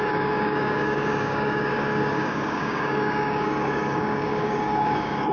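Skid steer loader with a backhoe attachment running steadily, its engine and hydraulics giving an even hum with a steady whine over it while the bucket digs in a trench. A few short knocks come near the end.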